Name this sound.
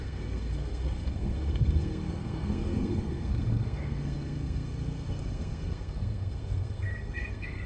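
outdoor ambience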